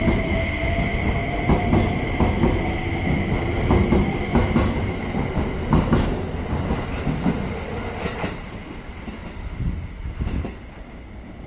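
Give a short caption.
E261-series Saphir Odoriko electric express train pulling out of the station and passing close by. The traction motors' whine rises in pitch as it gathers speed, over a steady high-pitched tone and wheels clicking over the rail joints.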